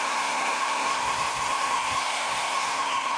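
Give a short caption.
Handheld hair dryer switching on and running steadily at one speed, a constant hum with a higher whine over a rush of air, blowing onto the metal back of an LCD panel.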